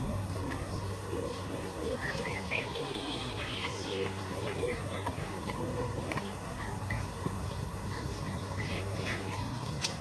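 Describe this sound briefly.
Mallard ducklings peeping: runs of quick, high chirps repeated throughout over a steady low background hum.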